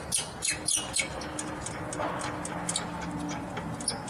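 A ratcheting wrench clicking as it backs out the top caliper bracket bolt on an Infiniti FX35's rear brake. A quick run of clicks, about four a second, comes in the first second or so, then a few sparse clicks near the end.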